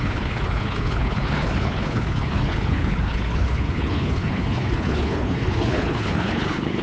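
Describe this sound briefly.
Rolls-Royce Trent XWB turbofans of an Airbus A350 landing: a loud, steady jet roar through the final approach, touchdown and rollout.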